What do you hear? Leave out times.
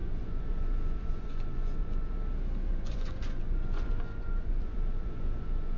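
Steady low rumble of a car's engine and road noise heard from inside the cabin while driving.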